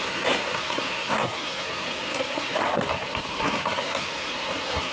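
Foil wrapper of a hockey card pack being torn open and crinkled by hand: a run of irregular crackles and rustles over a steady background hiss.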